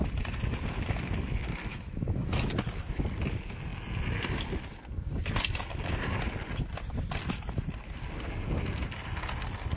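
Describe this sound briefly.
Mountain bike rolling fast down a dirt trail: a steady rumble of tyres on dirt and wind on the microphone, with sharp knocks and rattles from the bike as it hits rocks and bumps.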